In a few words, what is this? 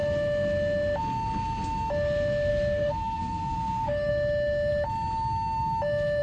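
level-crossing alarm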